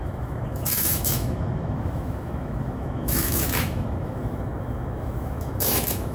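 Masking tape pulled off the roll in short hissy rips, about a second in, midway and near the end, as it is laid along a car body panel, over a steady low hum.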